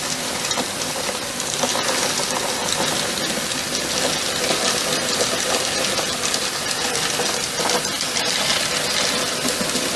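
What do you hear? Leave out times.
H0e-scale model Forney tank locomotive pulling a short train along narrow-gauge track.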